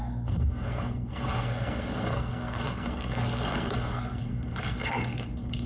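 Packaging rustling and crinkling as a wax melt is picked out of the box, with a few light clicks, for about four seconds.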